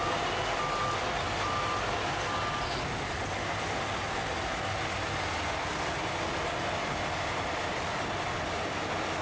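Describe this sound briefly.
Heavy earthmoving machines' diesel engines running steadily.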